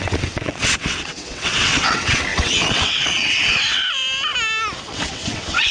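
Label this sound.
crying child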